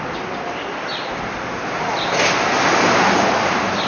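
City street traffic noise, with a passing car swelling to its loudest about three seconds in and fading again.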